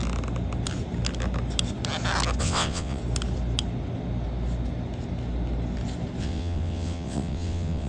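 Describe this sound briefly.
Fingers handling a plastic wireless mouse, making scattered light clicks and taps.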